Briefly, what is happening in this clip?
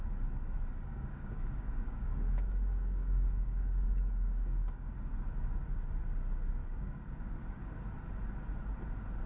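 A car driving on a city road: a steady low rumble of engine and tyre noise, with no distinct events.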